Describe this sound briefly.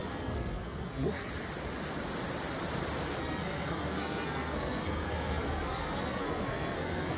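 Flash-flood torrent of muddy water, with wind on the microphone: a loud, steady rushing.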